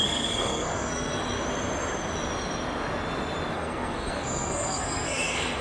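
Mumbai Metro Line 7 train squealing with high, wavering tones over a steady rumble as it slows to a stop at the platform, with a brief brighter squeal about five seconds in.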